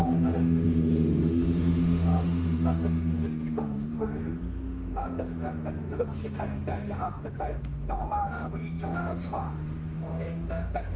moto three free practice two ... maggotts ... dpa 4060s to Zoom H5 ...